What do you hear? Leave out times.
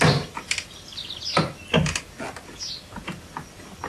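Irregular clicks and knocks of a plastic car door trim panel being handled while its wiring connectors are plugged back in, with short high chirps in between.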